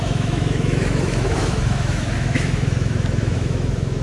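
Steady low mechanical hum, with a single faint click a little past the middle.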